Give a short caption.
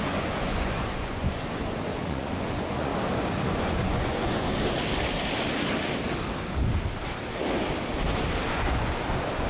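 Ocean swell breaking and washing over the rocks in repeated surges, with wind buffeting the microphone.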